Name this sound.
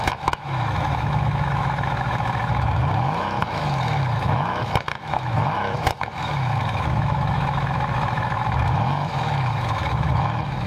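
car exhaust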